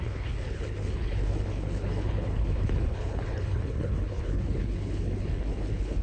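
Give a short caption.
Off-road vehicle driving, with a steady low engine and road rumble.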